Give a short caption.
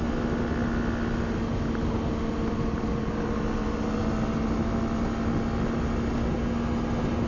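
Motorcycle engine running at a steady speed under way, its pitch holding nearly level, with wind rushing over the microphone underneath.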